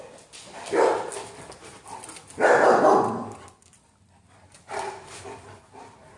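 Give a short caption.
German Shepherd barking.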